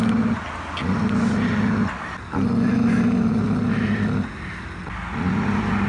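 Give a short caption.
Dog growling over a tug-of-war toy.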